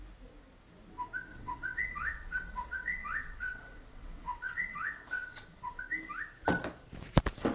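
A short whistled phrase of a few stepped rising notes, the last sliding down, repeated four times. It is followed near the end by a cluster of loud knocks.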